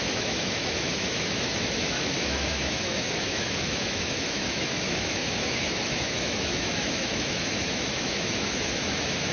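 Steady rush of water in a rocky forest stream: an even hiss that neither rises nor falls.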